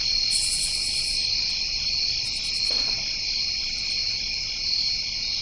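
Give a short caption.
Steady, high-pitched chirring of an insect chorus.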